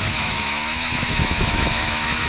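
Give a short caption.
Gas-powered ice auger's small engine running under load as the auger bit drills through lake ice.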